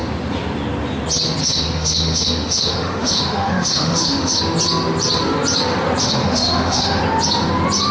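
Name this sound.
sparrow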